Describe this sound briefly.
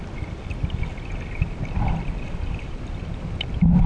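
Muffled underwater gurgling and bubbling heard through a submerged camera.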